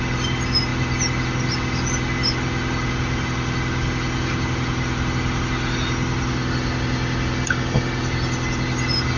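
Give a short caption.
Audi 3.0 TDI V6 diesel engine running steadily, held at about 2,500 rpm to push exhaust flow through a freshly cleaned diesel particulate filter while its differential pressure is read.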